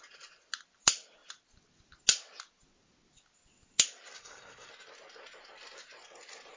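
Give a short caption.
Small handheld torch hissing as its flame is passed over wet acrylic paint to pop air bubbles.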